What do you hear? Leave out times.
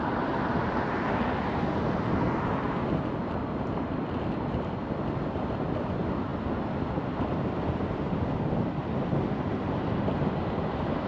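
Steady road and wind noise from a car driving on city streets, swelling a few times as it goes.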